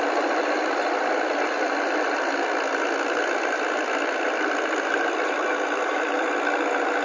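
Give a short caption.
Tracked paddy tractor with a rotary tiller working a flooded rice field: its engine runs steadily, slowly fading as it moves away.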